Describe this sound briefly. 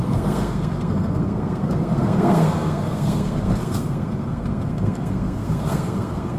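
Steady engine and road rumble heard inside a moving car's cabin.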